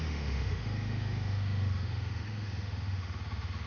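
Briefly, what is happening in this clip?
Kawasaki KLX230SM's 233 cc air-cooled single-cylinder engine idling steadily.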